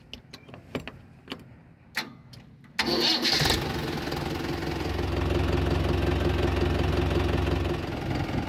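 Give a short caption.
A few clicks of the ignition key.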